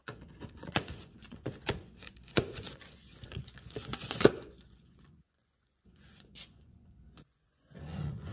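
Packaging being opened by hand: a rapid, uneven series of sharp snaps and crackles for about four and a half seconds, then quieter rustling.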